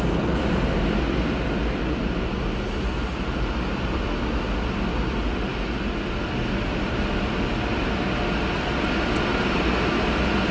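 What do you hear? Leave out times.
Car wash dryer blowers running with a steady rush of air and a low rumble, heard from inside the car as it leaves the wash tunnel.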